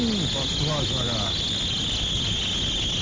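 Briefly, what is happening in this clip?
UAZ-452 'bukhanka' van engine just started and running, with a steady high-pitched squeal that drifts slightly down in pitch, typical of a slipping drive belt; the belt is due for replacement.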